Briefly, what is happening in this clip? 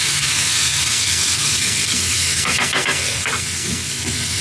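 Chopped chicken frying with a steady sizzle on a hot steel flat-top griddle.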